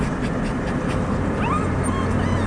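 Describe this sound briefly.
Dog whimpering in a string of short, high squeals, over a steady rush of wind and road noise through an open car window.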